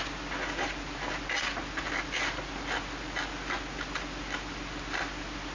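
Short, irregular scraping strokes of a TRUEBLADE pocket knife's 420 stainless steel blade shaving the top edge of a hand-held sheet of printer paper. This is a paper-shaving sharpness test of the out-of-the-box edge, which takes off a little of the paper.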